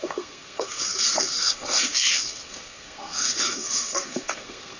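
A few faint taps, then two stretches of soft, hissy rustling, the first about two seconds long and the second about a second.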